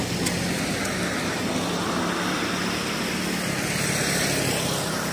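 Road traffic passing: a car's tyre and engine noise swells to a peak about three and a half to four and a half seconds in, then fades, over a steady low engine hum.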